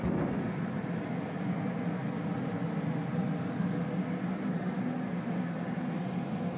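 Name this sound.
cabinet door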